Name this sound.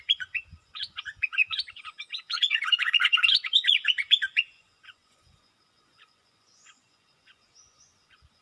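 bulbul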